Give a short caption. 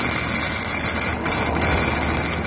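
Chicago Electric 125-amp flux-core wire-feed welder arc-welding rusty scrap steel on its low setting.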